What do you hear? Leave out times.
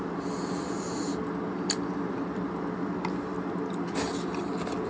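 Eating crab by hand: chewing, with crab shell cracking and crackling in many short clicks, over a steady low hum.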